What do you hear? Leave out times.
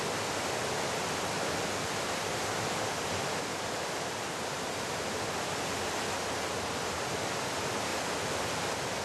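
Waterfall running high in spring flood: a loud, steady rush of water pouring over rock and churning through the rapids below.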